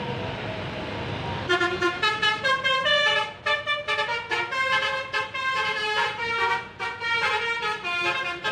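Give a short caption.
Basuri V3 telolet horn on a tour bus playing a fast tune of many short, changing horn notes.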